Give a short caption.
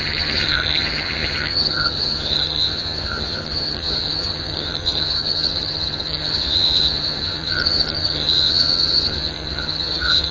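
Night chorus of calling insects and frogs.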